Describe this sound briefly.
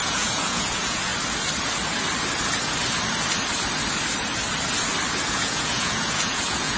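Steady rushing of a flash-flood torrent of water pouring through a street.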